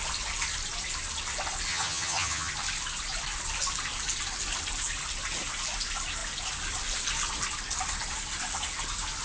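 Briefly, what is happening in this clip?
Steady hiss of radio static full of rapid crackling clicks over a low hum, from a ghost-hunting spirit box sweeping through radio stations.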